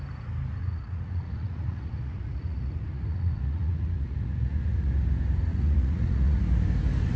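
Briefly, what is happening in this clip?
Road traffic rumble.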